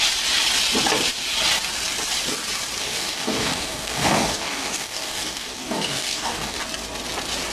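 Rice, onions and marinade sizzling in a stainless steel skillet as they are stirred with a wooden spoon: a steady frying hiss with irregular scraping strokes of the spoon through the grains. The rice is being sautéed in the marinade before the broth goes in.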